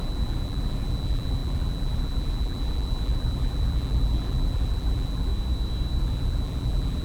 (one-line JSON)
{"title": "묵호 등대 밑에 under the Mukho lighthouse", "date": "2021-10-24 22:00:00", "description": "묵호 등대 밑에_under the Mukho lighthouse...idyll sinister...", "latitude": "37.56", "longitude": "129.12", "altitude": "65", "timezone": "Asia/Seoul"}